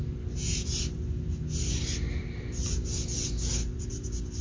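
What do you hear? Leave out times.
Vine charcoal stroking across 80 lb drawing paper: faint, short, irregular scratchy strokes, some in quick runs, over a steady low electrical hum.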